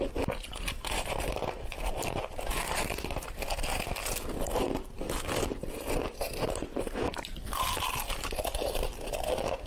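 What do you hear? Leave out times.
Shaved ice being bitten and chewed, a dense, continuous run of crisp crunches.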